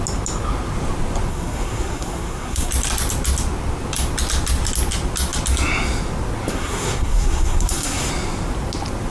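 Computer keyboard typing in several short runs of keystrokes, with pauses between them.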